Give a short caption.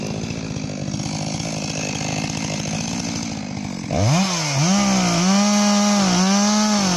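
New Stihl MS 462 two-stroke chainsaw cutting through a tree trunk, its engine note wavering under load.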